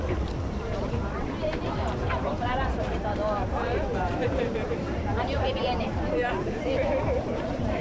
Soundscapes > Urban
Calpe Market 6
people, street, field-recording, Tascam-DR-40X, spanish, market, voices, chatter